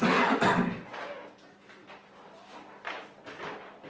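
A person coughing twice in quick succession, loud, then a few fainter short sounds.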